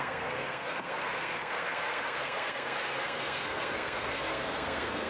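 Airbus A380's four turbofan engines passing low overhead: a loud, steady jet rush with no break.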